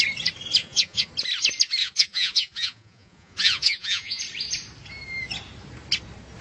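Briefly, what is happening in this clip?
Prenjak, a small songbird, singing.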